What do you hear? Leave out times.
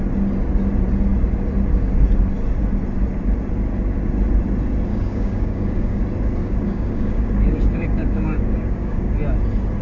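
Steady road and engine rumble heard from inside a car's cabin while driving at speed.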